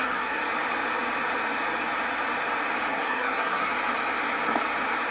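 Spirit box, a portable PLL radio scanning across the band, giving a steady hiss of radio static.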